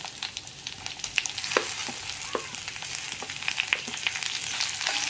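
Sliced onions sizzling as they go into hot coconut oil in a cast-iron kadai, with a spatula scraping and clicking against the pan as they are stirred.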